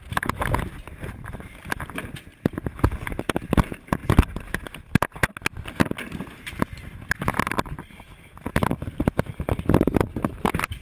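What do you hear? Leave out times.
Axe chopping and prying into charred, burned-out debris during fire overhaul: repeated irregular heavy strikes with clattering and crunching of broken material.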